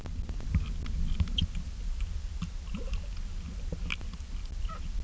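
Sound picked up by a phone submerged in a pool: a splash as it goes under at the start, then a muffled low rumble of moving water with many scattered small clicks and crackles.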